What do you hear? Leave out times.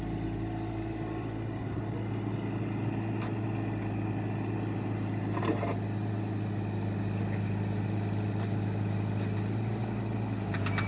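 CAT 302.4 mini excavator's diesel engine running steadily as the hydraulic arm and bucket are worked.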